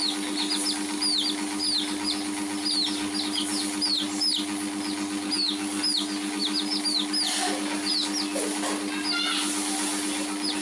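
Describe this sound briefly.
Baby chicks peeping continuously.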